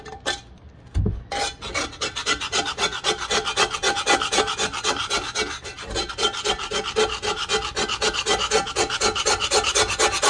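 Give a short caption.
Knife blade scraping rust and crust off an old cast-iron pot in quick back-and-forth strokes, stopping briefly a few times.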